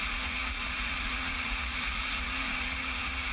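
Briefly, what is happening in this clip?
Radio-controlled Cessna 185 floatplane's electric motor (about 3 kW input) and propeller running steadily in flight, heard from on board, with a drone that shifts slightly in pitch and wind rumble over the microphone.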